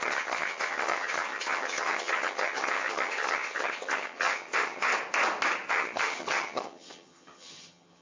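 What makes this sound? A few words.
audience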